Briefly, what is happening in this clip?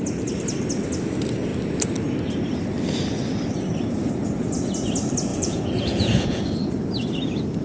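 Outdoor riverside ambience: a steady low rushing noise, with birds chirping and giving short trills on and off throughout.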